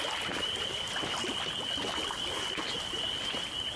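Footsteps on loose beach stones, as irregular scattered clicks, over small waves lapping at a rocky lakeshore. A steady high trill runs underneath.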